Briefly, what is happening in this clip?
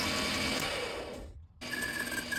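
Metal lathe running with a steady whine while a carbide-insert tool cuts a spinning wooden rod, with a hiss of cutting over the motor.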